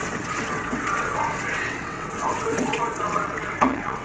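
A spatula stirring mutton pieces through thick, wet masala in an aluminium pressure cooker, with a soft, steady scraping and squelching. There is one sharp knock near the end.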